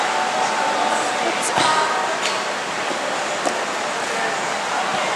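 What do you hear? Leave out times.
Indoor football game: a steady rushing hall noise with players' voices calling out here and there, and a few short knocks of the ball being kicked.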